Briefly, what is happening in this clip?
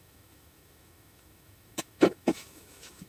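Handling noise from small plastic craft items on a wooden worktable.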